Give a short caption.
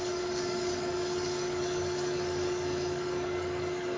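Metal lathe running with a steady motor and gear whine while a turning pass is hand-fed into the spinning stock.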